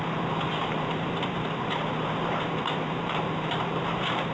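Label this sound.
toy chain drive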